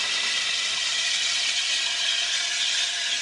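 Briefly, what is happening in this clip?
Gresley A4 Pacific steam locomotive hissing steam steadily, with steam escaping around the cylinders and wheels.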